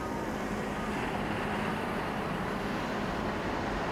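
Diesel locomotive approaching from a distance with a train, a steady rumble with a low engine hum that slowly grows louder.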